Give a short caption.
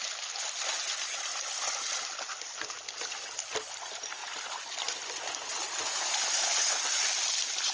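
Several dogs splashing through the shallow edge of a pond, over a steady rushing hiss.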